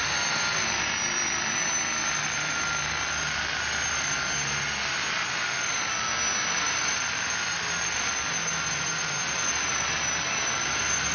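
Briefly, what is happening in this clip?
Electric machine polisher with a red pad running steadily on car paint during paint correction. Its high motor whine wavers slightly in pitch as the load on the pad changes.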